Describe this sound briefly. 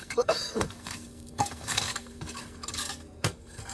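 Irregular sharp knocks and clinks of digging tools striking stones and earth, about a dozen strikes.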